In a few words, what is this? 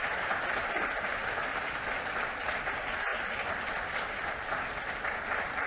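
applause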